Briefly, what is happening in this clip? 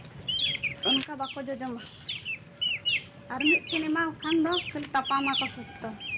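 Young chicks peeping over and over, each peep a short call sliding downward in pitch.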